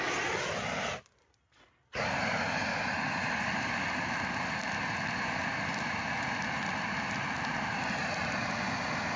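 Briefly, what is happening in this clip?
Propane weed-burner torch running at full flame, a loud steady rush with a slowly wavering tone.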